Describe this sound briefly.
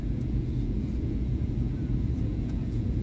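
Steady low rumble inside the cabin of a Boeing 737-800 on approach to land, heard from a window seat beside the wing: the noise of its CFM56-7B engines and the airflow over the fuselage.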